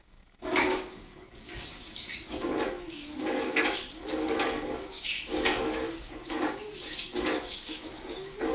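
Kitchen tap water running into a sink, turned on about half a second in, with dishes and cutlery clinking as they are washed.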